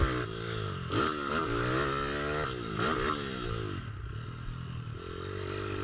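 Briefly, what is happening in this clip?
Kawasaki KLX110 mini bike's single-cylinder four-stroke engine revving up and down repeatedly under riding load.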